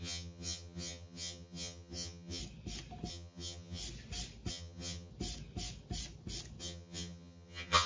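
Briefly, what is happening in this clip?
Felt-tip marker scribbling back and forth on a paper towel.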